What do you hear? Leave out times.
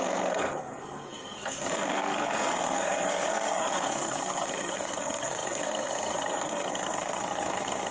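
Model two-cylinder oscillating steam engine (horizontally opposed, single-acting, 5 cc) running on steam from a propane-fired boiler, with a steady hiss of steam. The loudness rises and falls several times.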